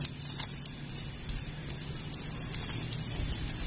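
Scattered sharp clicks and grass rustling as hands work in the grass handling a freshly caught snakehead, over a steady high-pitched whine.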